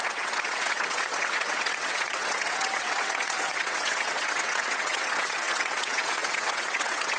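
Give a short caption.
A large theatre audience applauding in a long, steady ovation, with faint short calls heard now and then over the clapping.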